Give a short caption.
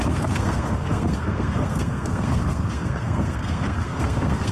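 Storm-force wind buffeting a Hilleberg tent, heard from inside: the fabric flaps and rattles in irregular gusts over a constant low rumble.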